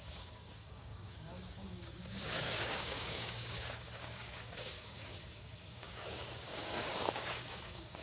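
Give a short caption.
A steady, high-pitched drone of forest insects.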